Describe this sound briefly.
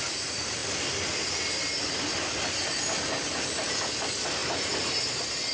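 Mixed freight train's cars rolling past: a steady loud rumble of wheels on rail with a high-pitched squeal from the wheels now and then.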